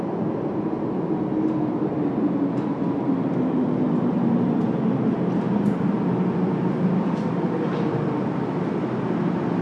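MTR Island Line M-Train pulling into an underground station: a steady rumble with a low tone that slowly falls in pitch as the train slows, and a few faint clicks.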